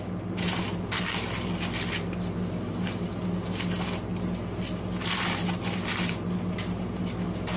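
Plastic-gloved hands rubbing oil and spices into a raw whole chicken in a foil-lined roasting pan: faint, intermittent rustling and crinkling of the glove and aluminium foil, with soft squishing, over a steady low hum.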